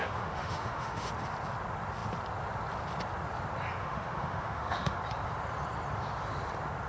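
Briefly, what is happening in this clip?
Steady outdoor noise on a field.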